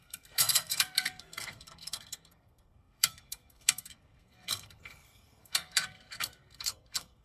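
Hand-cranked come-along ratchet clicking under load as it drags a Detroit Diesel bus engine back on its cradle: sharp, irregular clicks about one or two a second, some bunched together.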